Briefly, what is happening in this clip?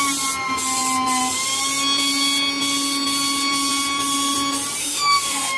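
CNC router spindle with a small end mill milling closed-cell polyethylene foam: a steady high-pitched whine over a hiss of cutting.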